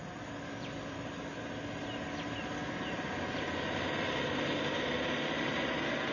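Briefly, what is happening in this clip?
Road vehicles passing on a rural road.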